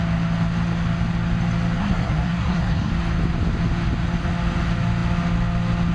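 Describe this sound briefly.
New Holland TM155 tractor working under load, driving a trailed JF forage harvester as it picks up and chops a grass swath, with the tractor and silage trailer running alongside. A steady engine and machine drone with an even low hum that holds unchanged throughout.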